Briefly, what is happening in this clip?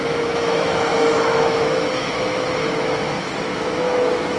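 DRS Class 66 diesel-electric freight locomotive, with a two-stroke V12 engine, approaching: a steady engine drone with a held whining tone.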